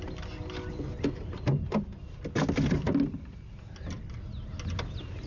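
A string of knocks and clunks against the aluminium hull and fittings of a small jon boat while a freshly caught crappie is handled, loudest in a cluster about two and a half to three seconds in.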